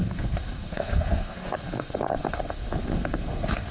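Handling noise from a hand gripping and rubbing over a small camera's body and microphone: low rumbling with scattered clicks and knocks.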